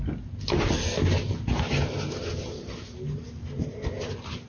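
Mostly near silence, with a few faint soft rustles and light taps in the first two seconds as a paintbrush is cleaned off and put aside.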